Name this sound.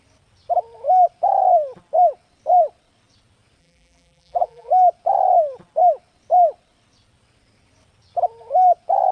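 dove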